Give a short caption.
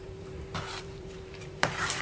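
A metal spoon clinks several times against the bowls as chopped spring onions are scraped into the batter.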